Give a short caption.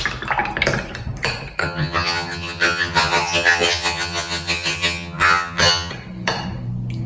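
Metal spoon beating eggs and milk in a small ceramic bowl: quick, irregular clinks and scrapes of the spoon against the bowl.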